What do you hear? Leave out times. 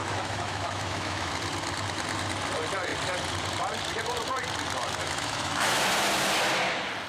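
Fuel funny car engines: supercharged nitromethane V8s. They idle steadily.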